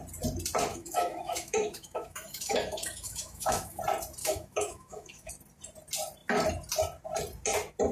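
A metal spoon scraping and knocking inside a plastic jar while scooping out mayonnaise: an irregular run of clicks and taps with short scrapes between them.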